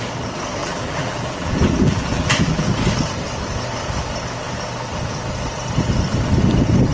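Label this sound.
backhoe loader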